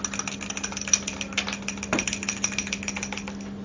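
A metal spoon clinking rapidly against a drinking glass while stirring a drink, with a ringing glass tone; the clinking stops just before the end. A steady low hum runs underneath.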